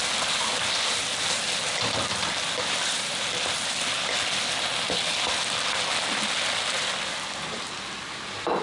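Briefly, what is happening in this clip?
Sliced zucchini stir-frying in a hot pan, sizzling steadily as it is stirred.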